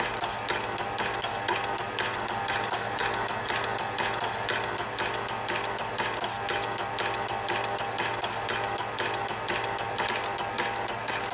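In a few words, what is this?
film scanner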